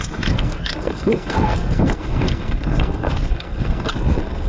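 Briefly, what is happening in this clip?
A dog running across a grass field, its footfalls thumping close to a camera strapped to it, with rustling and knocks from the harness.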